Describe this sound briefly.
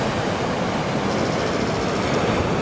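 Heavy ocean surf breaking and churning over a rocky shoreline.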